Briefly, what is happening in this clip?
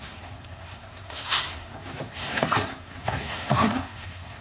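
Tint-installation hand tools working a car door window's glass and tint film: a handful of short scraping, squeaky strokes.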